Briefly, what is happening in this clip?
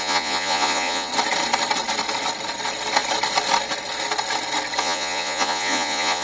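A machine mechanism running with a continuous, rapid mechanical clatter of many small clicks, steady in level throughout.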